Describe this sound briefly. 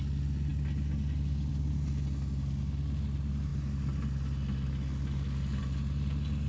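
Tractor engine running steadily, a low-pitched engine sound that holds an even level throughout.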